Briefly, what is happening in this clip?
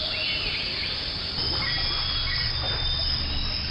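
Jungle nature ambience.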